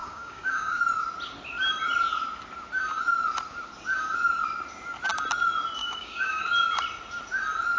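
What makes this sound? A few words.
bird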